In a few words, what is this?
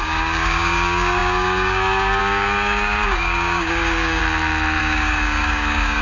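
motorcycle engine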